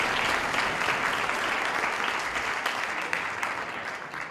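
Audience applauding, a dense patter of many hands clapping that fades gradually toward the end.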